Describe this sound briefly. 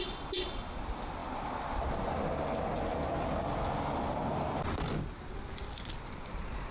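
Car foley: keys jangling and the clicks of a car's trunk and door handling.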